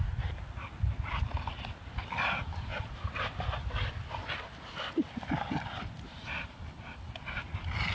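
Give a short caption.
Young pit bulls and a Rottweiler panting hard as they play tug-of-war over a big stick.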